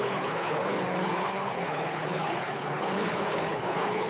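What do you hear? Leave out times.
Several drift cars sliding through the corners together. Their engines rev up and down over one another, with the tyres sliding and scrubbing throughout.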